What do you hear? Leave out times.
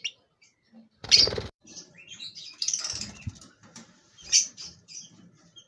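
Caged lovebirds calling: shrill, sharp chirps in quick, uneven runs.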